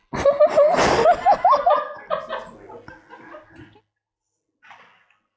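A short burst of laughter about half a second in, tailing off over the next couple of seconds.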